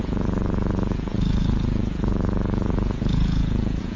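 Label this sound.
cat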